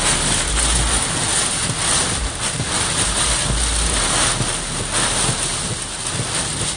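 Storm wind rushing around a vehicle, a loud steady roar of noise with low gusts buffeting the microphone twice.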